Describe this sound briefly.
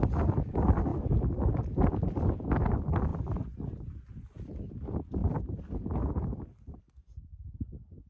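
Wind buffeting a phone's microphone in loud, uneven gusts, with footsteps on a rocky trail.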